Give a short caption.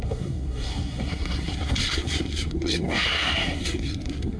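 Wind rumbling on the microphone and sea water washing against a kayak's hull.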